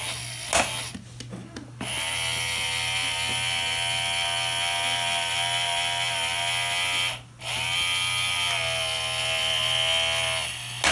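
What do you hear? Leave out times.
Small electric gear motors of Rokenbok radio-controlled toy construction vehicles whining in long steady runs.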